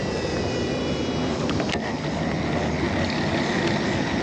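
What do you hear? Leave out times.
Baitcasting reel cast and retrieve with a buzz bait: a faint whine as line pays out.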